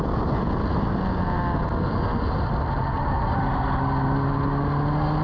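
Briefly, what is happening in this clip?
Locost race car's engine running hard at high revs, heard from the open cockpit over a steady rush of wind.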